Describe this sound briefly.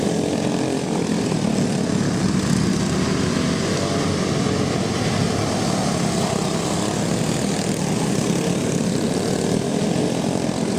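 Pack of racing go-karts with small single-cylinder Briggs & Stratton Raptor engines, many engine notes overlapping and rising and falling in pitch as the karts power through the corner and away down the track.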